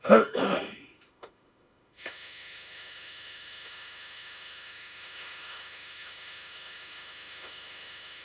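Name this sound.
water tap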